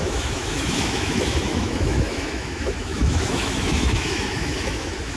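Wind buffeting the microphone in gusts over the steady wash of small waves on a stony shore.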